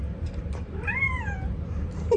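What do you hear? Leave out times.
Domestic cats meowing repeatedly as they beg for food.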